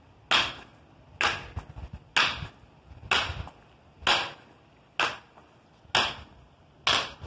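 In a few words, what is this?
practice sticks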